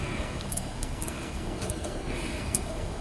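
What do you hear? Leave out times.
Hands handling small metal brake parts at a caliper: light rubbing and fumbling.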